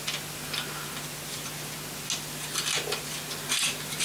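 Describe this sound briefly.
Handful of small, sharp clicks and taps as a metal axle with its drive gear is slid and seated into a 3D-printed plastic locomotive chassis.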